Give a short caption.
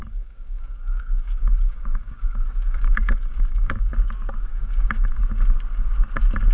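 Wind rumbling on a helmet-mounted camera's microphone while a downhill mountain bike rolls over a rough dirt trail, with many sharp rattles and knocks from the bike and tyres on the bumps.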